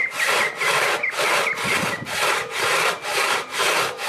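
Hand saw cutting through wood with steady back-and-forth strokes, about two a second, stopping at the end.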